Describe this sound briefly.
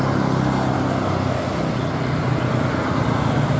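Road traffic: trucks, a bus, cars and motorcycles passing, their engine notes shifting as they go by.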